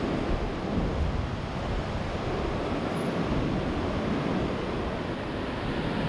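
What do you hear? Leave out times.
Gulf surf washing up a sandy beach, with wind buffeting the microphone in a steady rumble.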